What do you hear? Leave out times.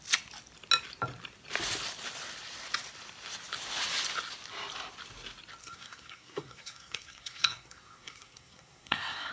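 Close-miked eating of pho.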